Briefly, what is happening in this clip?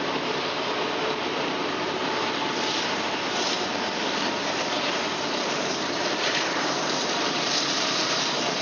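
Amtrak passenger coaches rolling past on the rails, wheels clicking over the track, with faint steady high whines.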